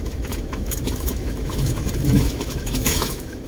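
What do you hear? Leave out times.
In-cabin sound of a vehicle driving slowly over rough, uneven dirt ground.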